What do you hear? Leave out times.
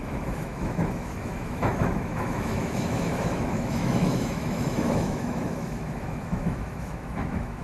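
Moscow Metro 81-765 'Moskva' train running at speed through a tunnel, heard from inside the car.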